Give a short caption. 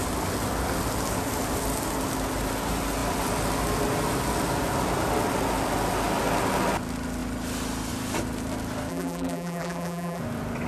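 Takoyaki batter sizzling on a hot takoyaki grill plate as it is poured on, over a steady mechanical hum. The sizzle grows louder as more of the plate is covered.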